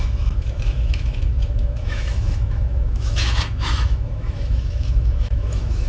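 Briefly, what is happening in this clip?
Small scissors snipping paper card in short, irregular cuts while fussy cutting around a printed flower. A few sharper snips come in the latter part.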